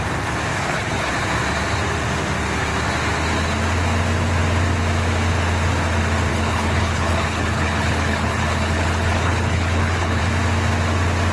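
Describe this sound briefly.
Mercedes-Benz Actros truck's diesel engine idling, heard from inside the cab.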